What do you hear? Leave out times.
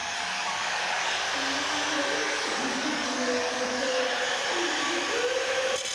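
Angle grinder cutting metal: a harsh grinding noise over a steady high whine, its sound changing abruptly a few times.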